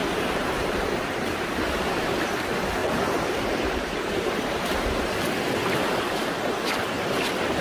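Small waves breaking and washing up a sandy beach in a steady surf wash.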